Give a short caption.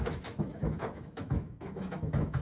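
Two bull moose fighting: antlers clashing and bodies knocking in a rapid clatter.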